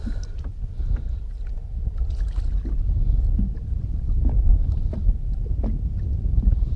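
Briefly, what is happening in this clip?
Lake water lapping and sloshing against the side of a boat as hands hold a musky in the water for release, with a low rumble of wind on the microphone.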